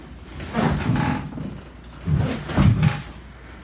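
Handling noises at a tabletop: two short bursts of scraping and rustling as painting supplies are moved, one about a second in and a longer one in the second half.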